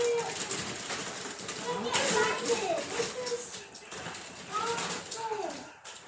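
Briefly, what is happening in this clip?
Indistinct talking in short phrases with pauses, too unclear to make out words, with short bursts of hiss between the phrases.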